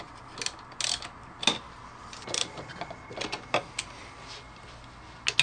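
Scattered light clicks and taps of a 3D printed plastic part being handled and set onto an aluminium extrusion frame, with a quick run of small clicks near the end.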